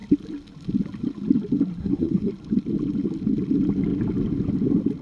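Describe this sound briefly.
Underwater sound through a camera housing: a faint steady low hum.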